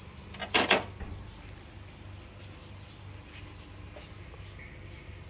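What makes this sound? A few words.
knock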